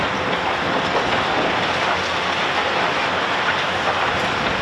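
Demolition excavators working on concrete: a steady, loud din of diesel machinery mixed with dense crunching and clattering of broken concrete and debris.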